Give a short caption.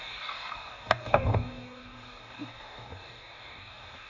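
Traffic crossing an intersection, muffled as heard through a sealed action-camera housing.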